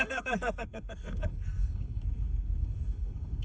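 Steady low rumble of a vehicle on the move, with some wind noise on the microphone.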